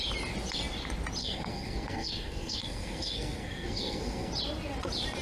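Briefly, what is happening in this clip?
A small songbird singing.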